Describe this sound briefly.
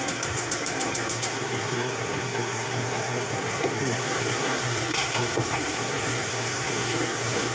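Chopped cabbage stir-frying in a wok, a steady sizzle with now and then a knock of the utensil against the pan.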